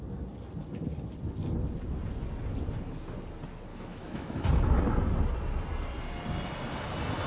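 Heavy rain with a low rumble of thunder that swells about four and a half seconds in.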